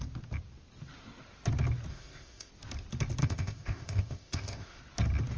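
Typing on a computer keyboard: short runs of keystrokes, four bursts separated by pauses of about a second.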